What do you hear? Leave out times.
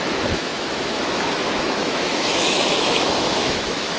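Steady rushing of a fast-flowing river, with some wind on the microphone.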